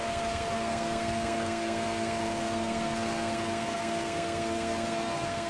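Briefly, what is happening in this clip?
Room tone: a steady high hum with fainter lower tones coming and going, over a constant hiss.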